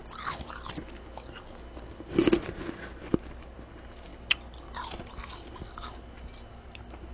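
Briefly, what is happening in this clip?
A person biting and chewing freezer frost.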